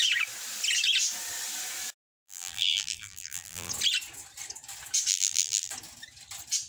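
A flock of budgerigars chirping and chattering in quick bursts of short high calls. The sound cuts out completely for a moment about two seconds in.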